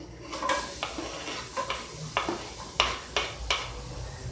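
Chopped onion going into hot oil in an aluminium pot and sizzling, with a string of sharp knocks and scrapes as it is pushed off a wooden cutting board and stirred.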